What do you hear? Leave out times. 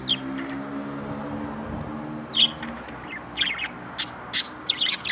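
Budgerigar chirping.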